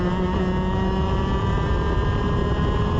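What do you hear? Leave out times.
125cc two-stroke TaG racing kart engine at full throttle, its pitch climbing as the kart accelerates.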